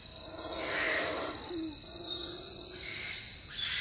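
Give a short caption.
Chorus of crickets and other insects: a steady high-pitched trill.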